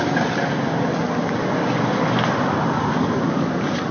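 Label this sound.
ambient noise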